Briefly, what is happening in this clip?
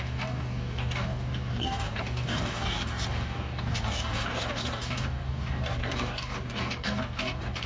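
Komatsu PC15 mini excavator's diesel engine running steadily, with frequent clanks, knocks and scraping from the digging work.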